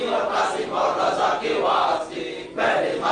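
A group of men chanting together in unison, repeating a short phrase of zikr over and over in a steady rhythm, with a brief pause about two and a half seconds in.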